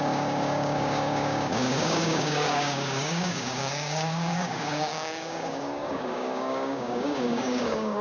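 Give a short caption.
Rally car engines at high revs.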